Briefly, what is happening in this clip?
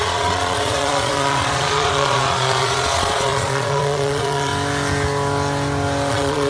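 Burnout car's engine held at high, steady revs while its rear tyres spin on the pad.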